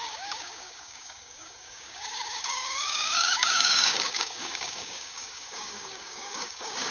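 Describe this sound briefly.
Brushless RC outrigger boat with a TP Power motor making repeated high-speed passes: a high motor whine that rises and falls in pitch with the throttle, swelling as the boat comes by and fading as it runs away, several times over.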